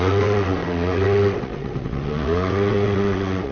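Yamaha Zuma scooter engine accelerating as it is ridden, its pitch rising and then holding. It eases off about one and a half seconds in, climbs again, and drops back near the end.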